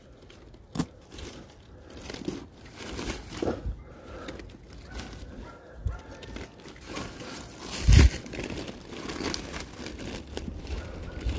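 Digging in forest soil and dry leaf litter: irregular scraping, rustling and crunching of leaves and earth, loudest about eight seconds in.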